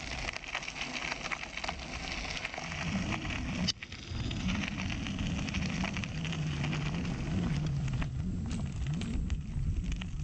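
Ninebot One E+ electric unicycle's tyre rolling over a gravel path, a dense crackle of grit and small stones. A low wavering hum joins about two and a half seconds in.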